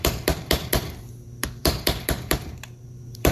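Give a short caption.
Hammer tapping a punch into the stuck shifter detent sleeve bushing of a ZF S5D 320Z gearbox.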